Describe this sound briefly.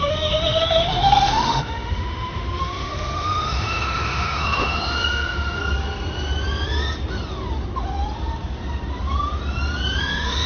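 Electric motor and gear drive of a 1/8-scale YK4082 Pro RC Jeep crawler whining as it drives, the pitch rising and falling again and again with the throttle, over a low steady rumble.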